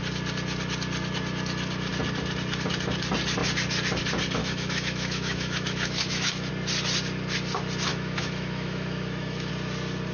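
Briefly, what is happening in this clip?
Sandpaper rubbing back and forth on a wooden axe handle, hand-sanding old paint and finish off the Collins double-bit axe's handle.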